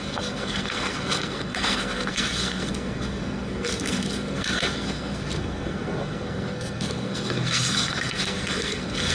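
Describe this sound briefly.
Paper rustling and crinkling as sheets are handled and folded, with scattered sharp clicks and short crackles from the handling, over a faint steady hum.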